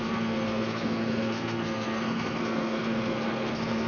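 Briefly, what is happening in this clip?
John Deere 8100 tractor's six-cylinder diesel engine running steadily under load while pulling a disk ripper through the ground, heard from inside the cab. Its pitch and loudness hold constant throughout.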